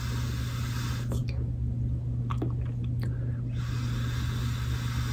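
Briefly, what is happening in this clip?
Pod vape being drawn on with its airflow closed almost shut.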